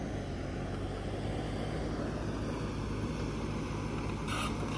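SANY hydraulic excavator's diesel engine and hydraulic pump running steadily under load as the boom and bucket move. A short hiss comes near the end.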